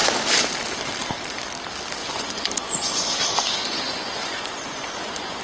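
A last couple of footsteps on dry leaf litter on the forest floor in the first half-second, then near-quiet woodland with a few faint clicks and rustles.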